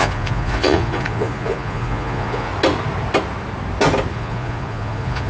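Sharp metal clicks and knocks, about five spread across a few seconds, as a replacement lawn mower blade and its mounting hardware are handled and seated onto the blade spindle by hand.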